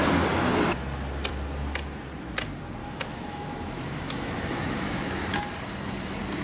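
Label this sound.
traffic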